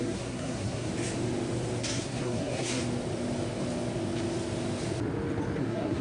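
Cabin noise of a moving metro train: a steady rumble carrying a few steady motor hum tones, with three brief hisses in the first half. Near the end it gives way to quieter station-hall ambience.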